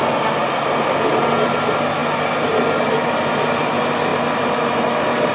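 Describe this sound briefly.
Train rolling slowly past on the rails: an unpowered Class 803 electric unit being hauled by a Class 66 diesel locomotive. It is a steady rumble of wheels on track with faint steady whining tones.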